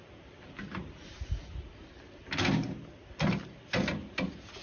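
Shovel scraping and knocking into loose soil and stones as earth is dug and loaded into a wheelbarrow: a handful of separate rough scrapes and thuds, the loudest about halfway through.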